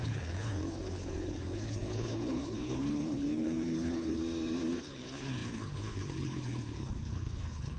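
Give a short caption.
Dirt bike engine revving loudly and continuously, its pitch climbing and dropping again and again as the rider opens and closes the throttle around a motocross track.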